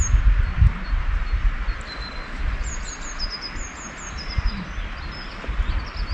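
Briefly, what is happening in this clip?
Small songbirds singing.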